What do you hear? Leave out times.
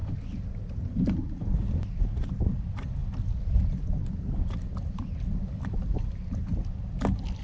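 Wind rumbling on the microphone, with small waves lapping against a fishing boat's hull and many short, sharp ticks and slaps scattered through.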